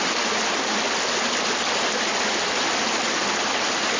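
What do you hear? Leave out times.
Small rocky stream rushing over a low ledge and riffle close by.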